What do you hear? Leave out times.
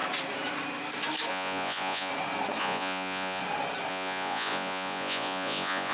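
Irregular small metallic clicks and taps as gloved hands handle and slide off gears and a washer from the crankshaft and balancer shafts of an opened motorcycle engine case.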